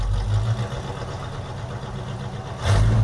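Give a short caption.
1979 Camaro's small-block Chevy 350 V8 with headers and true dual exhaust running at idle, revved briefly a few times.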